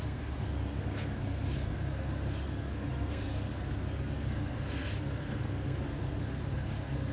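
A steady low mechanical hum, with a few faint clicks and knocks as tools are handled.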